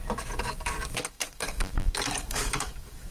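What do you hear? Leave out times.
Hard plastic toys clicking and clattering as they are handled and moved about, in quick irregular taps.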